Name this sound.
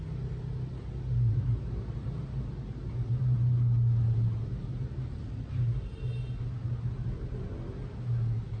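rumble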